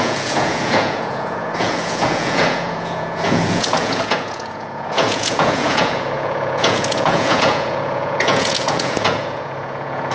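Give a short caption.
An automatic honey extraction line running: the Boutelje honey loosener and its frame conveyor give a steady machine hum, with frequent irregular metallic clacks and knocks as the wooden comb frames are moved and worked.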